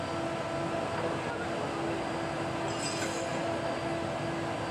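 Steady, loud drone of workshop machinery with a constant hum in it, and a brief metallic clink of a hand tool on the front end about two and a half seconds in.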